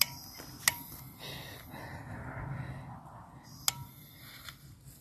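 A small black-powder cannon's fuse burning down toward the charge with a faint hiss, after a few sharp clicks as it is lit near the start; one more click comes about three and a half seconds in.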